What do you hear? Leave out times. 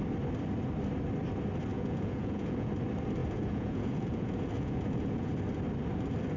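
Steady inside-cabin noise of an Airbus A321 climbing after takeoff: a low, even rumble of engines and airflow, with a faint steady hum over it.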